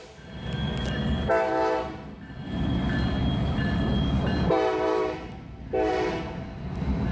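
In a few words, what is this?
train horn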